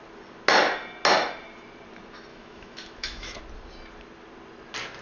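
Hammer driving a new bushing into a 4L60E transmission's reverse input drum, striking the old bushing used as a driver: two sharp metallic blows about half a second apart, then a few fainter knocks.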